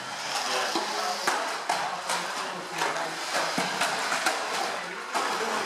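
1/12-scale RC banger cars racing on a carpet oval track: a busy clatter of knocks as the plastic-bodied cars bump into each other and the track barriers, over a hubbub of voices in the hall.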